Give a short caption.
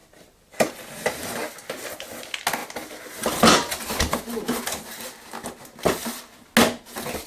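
Parts being unpacked by hand: cardboard box flaps and packing paper rustling, a plastic bag crinkling, and steel stand parts clattering against each other and the tiled floor.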